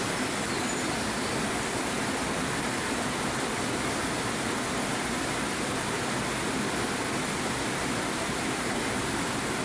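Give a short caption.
Steady rush of flowing water, an even hiss with no change in level throughout. Faint high chirps come through a couple of times.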